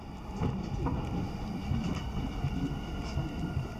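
Electric commuter train running at speed, heard from inside the carriage: a steady rumble of wheels on rails with a few short clicks.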